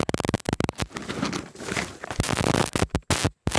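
Close crackling and rustling of a hand mixing cooked rice with curry in a plastic bowl, in quick, irregular crackles.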